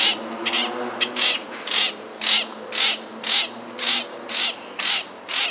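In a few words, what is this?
grackle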